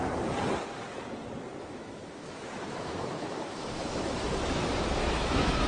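Sea ambience: a steady wash of waves and wind that thins out about half a second in, then swells again with a deep rumble building toward the end.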